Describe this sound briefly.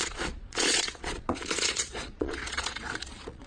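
Foam-bead slime (floam) being squished and pressed by fingers.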